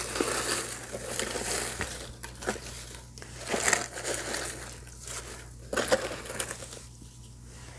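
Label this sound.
paper shred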